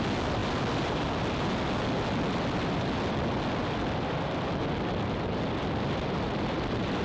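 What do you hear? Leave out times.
Steady, loud wind rush over an onboard microphone on a Yamaha SR 500 single-cylinder motorcycle riding at speed, the engine buried under the noise.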